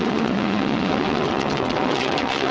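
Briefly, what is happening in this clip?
Rally car engine running hard under load, heard from inside the cabin, under heavy tyre and road noise with rain on the windscreen.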